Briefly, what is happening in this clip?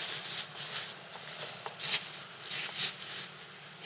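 Irregular rustling and crackling.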